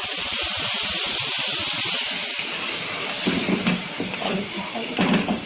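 Hot water poured into a pot of rice and lentils toasted in ghee and oil, hissing loudly as it hits the hot fat. The hiss stops about two seconds in, then a spoon stirs and scrapes in the pot.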